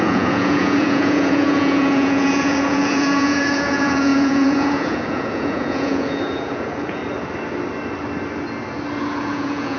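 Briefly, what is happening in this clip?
Amtrak passenger train's locomotive horn sounding for a grade crossing: a long blast fading out, a short one.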